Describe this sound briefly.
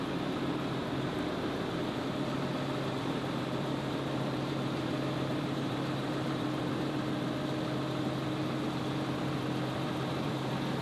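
John Deere 7920 tractor's six-cylinder diesel engine idling steadily at an even pitch.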